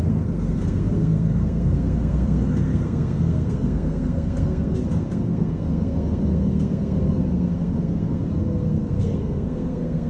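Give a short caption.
Cabin sound of a LiAZ-5292.22 city bus.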